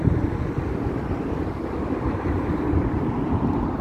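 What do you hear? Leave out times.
Street traffic.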